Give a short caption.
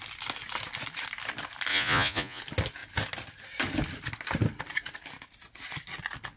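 Stiff plastic blister packaging of a trading-card collector pack being handled and pried open, crinkling and scraping irregularly.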